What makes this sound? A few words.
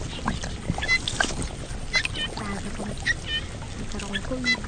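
animal calls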